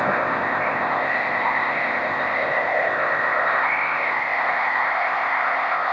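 Electric locomotive hauling passenger coaches along an electrified main line, a steady rushing rail noise with a faint whine that holds at one level throughout.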